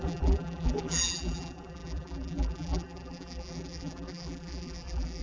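Train moving along the track through the station, a steady low rumble of wheels and running gear. A brief high-pitched wheel squeal comes about a second in, and the rumble then slowly grows quieter.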